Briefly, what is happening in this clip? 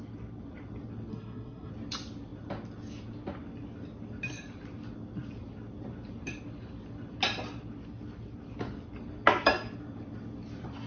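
Knife and fork clinking and scraping against a dinner plate in scattered, irregular taps.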